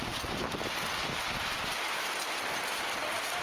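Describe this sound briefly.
Strong wind buffeting the microphone: a steady loud hiss over a gusty low rumble.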